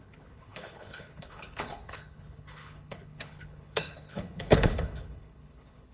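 A door with a metal lever handle being worked by hand: a string of clicks, clinks and rattles, with a louder thump about four and a half seconds in.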